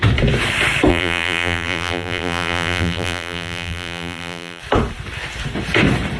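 Dry-erase marker writing on a handheld whiteboard: scratchy, squeaky strokes, with a few short knocks about half a second in and again near the end.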